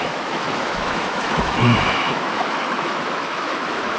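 Steady rush of a flowing stream, with a brief faint sound about two seconds in.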